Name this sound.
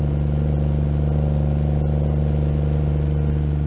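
tractor engine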